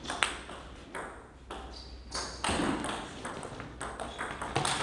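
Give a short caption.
Table tennis ball clicking off the rackets and bouncing on the table during a rally, a quick series of sharp clicks.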